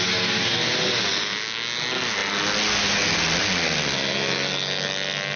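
Two four-stroke 130cc underbone drag-racing motorcycles at full throttle pass close by. Their engine note grows loudest about two and a half to three and a half seconds in, then drops in pitch as they go by.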